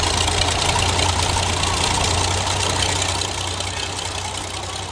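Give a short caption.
Vintage Oliver row-crop tractor's engine running steadily at low idle as the tractor creeps along.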